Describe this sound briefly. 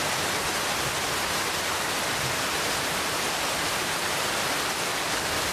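Steady heavy rain falling on forest leaves: an even, unbroken hiss.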